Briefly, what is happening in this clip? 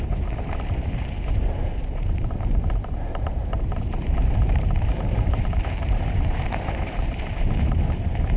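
Mountain bike rolling along a dirt and gravel trail: tyres crackling over the ground and the bike rattling, with wind rumbling on the camera's microphone.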